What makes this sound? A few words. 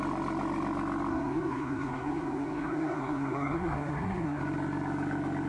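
car engine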